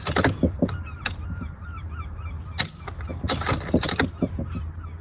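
Bolt-action precision rifle being worked dry: sharp metallic clicks of the bolt and trigger, in a quick group at the start, single clicks about a second and about three seconds in, and another group near four seconds.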